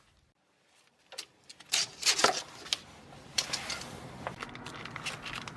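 Clear plastic bag crinkling and clicking as it is handled, starting about one and a half seconds in after a brief near-silent gap.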